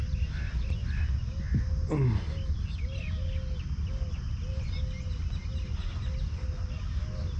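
Birds calling over a steady low rumble: one bird repeats a short low call about twice a second, with higher chirps near the start and a single falling call about one and a half seconds in.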